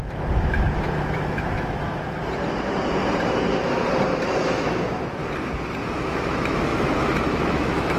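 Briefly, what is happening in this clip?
Heritage diesel locomotives idling at a standstill: a steady low engine sound with no speech.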